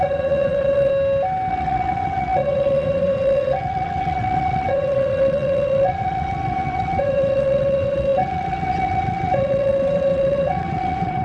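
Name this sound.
siren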